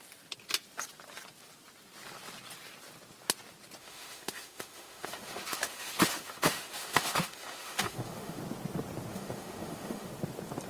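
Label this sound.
wood stove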